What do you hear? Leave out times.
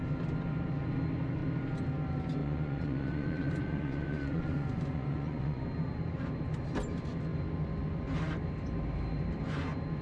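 Farm tractor with a front-end loader, its engine running steadily while the loaded bucket is carried and dumped.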